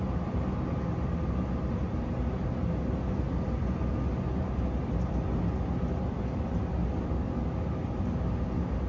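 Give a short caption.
JR West 221 series electric train running at a steady speed: a continuous rumble of wheels on rail with a faint steady whine over it.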